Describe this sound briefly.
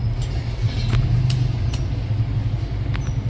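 Scattered light clicks and knocks of thin dry kindling sticks and a matchbox being handled, about half a dozen in all, over a steady low hum.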